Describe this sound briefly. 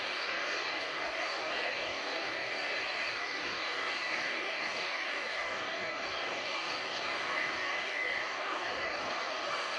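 Lockheed L-1011 TriStar's Rolls-Royce RB211 turbofans running as the airliner taxis: a steady jet whine with several high tones held throughout.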